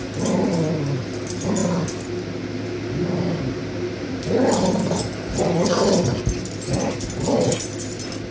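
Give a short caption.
Two dogs play-fighting, growling and grumbling at each other in several short bouts.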